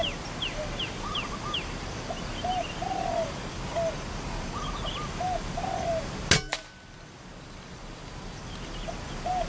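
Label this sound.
air rifle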